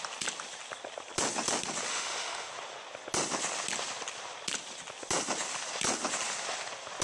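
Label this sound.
fireworks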